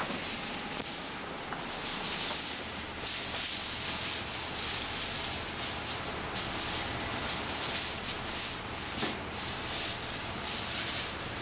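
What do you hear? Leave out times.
Continuous kitchen hiss that swells and dips, with brief drops now and then, over a steady low machine hum.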